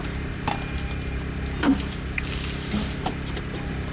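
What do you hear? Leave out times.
Engine-driven water pump running steadily while it drains the flooded excavation pit, with a few sharp knocks from digging in the pit.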